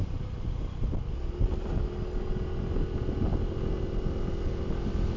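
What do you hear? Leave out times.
Motor scooter being ridden, its engine running under heavy wind rumble on the microphone.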